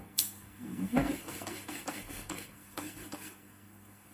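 A couple of sharp clicks as a clear acrylic stamp block is lifted and set down, followed by soft rubbing and shuffling of paper and card on the craft mat.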